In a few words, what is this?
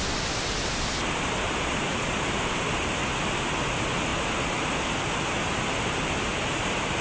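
pink noise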